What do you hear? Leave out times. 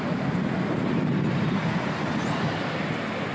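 City street traffic noise.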